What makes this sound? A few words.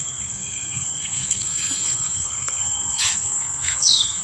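bird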